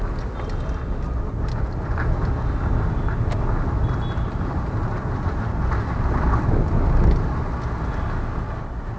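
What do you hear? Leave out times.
Vehicle driving along a road.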